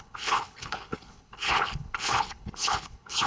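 A4-size-half (A5) paper sheets peeled one at a time off a hand-held stack with a tape-wrapped fingertip and dealt out into piles, a short papery swish about twice a second.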